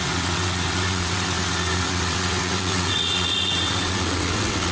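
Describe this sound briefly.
Dekton DK 3930 oil-free 2 HP air compressor running steadily, its twin-cylinder pump filling the 30-litre tank, with an even low hum throughout. The tank is nearly up to pressure.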